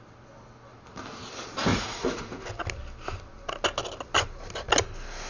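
Small handling noises at a desk: faint rustling and scraping with several sharp clicks, starting about a second in, the loudest click about two seconds in.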